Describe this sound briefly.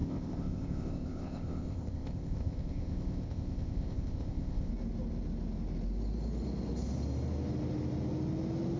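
Car engine and road noise heard from inside the cabin while driving at low speed, a steady low rumble with faint engine tones that rise and fall as the car speeds up and slows.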